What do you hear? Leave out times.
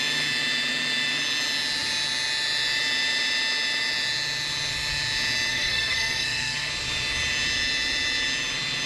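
DeWalt electric rotary polisher with a foam pad running steadily on a car's painted panel, a whine made of several tones.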